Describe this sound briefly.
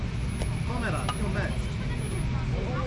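Background chatter of several people talking near the parked kart, over a steady low rumble.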